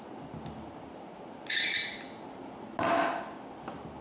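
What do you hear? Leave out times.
Handling noise of small objects moved right at the microphone.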